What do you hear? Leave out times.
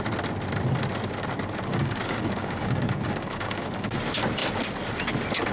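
Heavy rain striking a vehicle during a severe thunderstorm: a dense, steady hiss over a low rumble.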